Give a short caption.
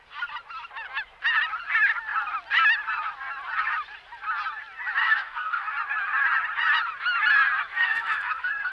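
A flock of wild geese calling, many honks overlapping in a dense chatter.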